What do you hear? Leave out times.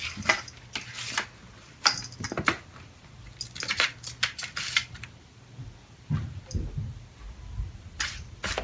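A kitten pawing at a plastic box with a ball in it and sliding the box across a wooden floor: irregular clicks, rattles and short scrapes.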